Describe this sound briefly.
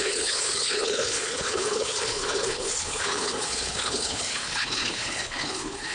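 Cow being milked by hand into a metal pail.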